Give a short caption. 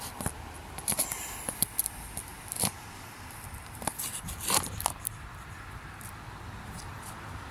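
Handling noise from a handheld phone camera: fingers shifting on the body near the microphone, giving scattered clicks and short scrapes over a steady low rumble.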